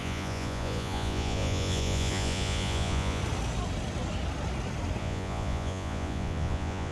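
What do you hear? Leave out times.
Street traffic at a roundabout.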